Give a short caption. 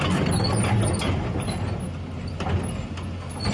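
Doosan DX225LC crawler excavator at work: its diesel engine runs steadily and swells in several louder stretches as it takes hydraulic load, while the steel tracks and linkage clank and knock.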